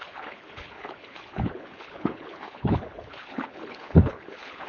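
Footsteps splashing and sloshing through a shallow, stony stream, with a heavier splash roughly every second, the loudest near the end.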